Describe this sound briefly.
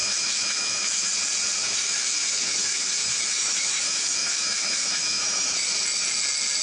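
Small hand-held rotary tool running at high speed with a steady high-pitched whine, its fine bit grinding into a glass tumbler as it engraves.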